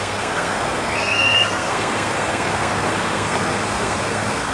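Ocean surf washing on a sandy beach, a steady even rush. About a second in, a single short whistle-like call rises in pitch and then holds briefly.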